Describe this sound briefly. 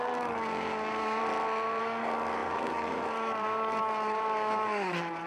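Arrow Shark RC boat's motor whining at speed, its pitch dipping and climbing again several times as the throttle changes, over the rush and splash of water against the hull, heard from on board.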